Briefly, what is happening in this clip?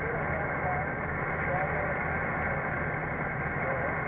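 HF mobile transceiver's speaker hissing with band noise, cut off sharply above about 2.5 kHz by the receive filter, with faint, warbling voices of distant single-sideband stations in it: the receiver is open, listening for replies to a call. A steady low rumble from the moving truck lies underneath.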